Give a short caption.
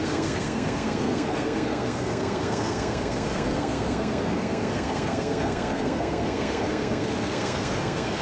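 Enclosed autorack freight cars of a CSX train rolling past close by: a steady, loud rumble of steel wheels on the rails that does not let up.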